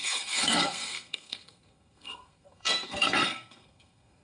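Scraping and rubbing for about a second, then light metal clinks and a louder clatter of steel with a brief ring about three seconds in, as a welded steel workpiece is handled.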